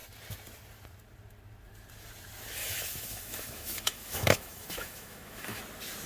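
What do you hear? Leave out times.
Plastic fuse box cover being refitted under a car's dashboard, with sharp clicks as it snaps into place.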